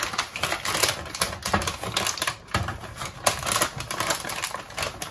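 Aluminium kitchen foil crinkling and crackling as it is folded and crimped by hand over the edges of a roasting tin, in a rapid, irregular run of crackles.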